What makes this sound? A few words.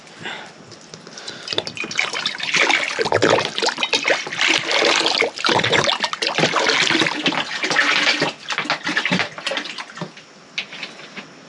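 water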